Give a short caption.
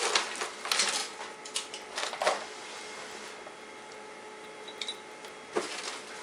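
Someone rummaging by hand through a clutter of hard objects, searching for a test cable.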